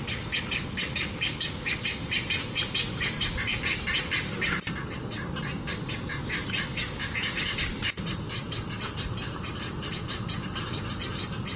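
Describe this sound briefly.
Great egret fledglings begging at the nest.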